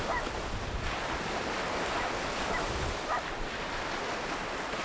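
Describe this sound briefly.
Wind on the microphone over a steady wash of water, with low gusty rumbles here and there. Brief high calls are scattered through the first two-thirds.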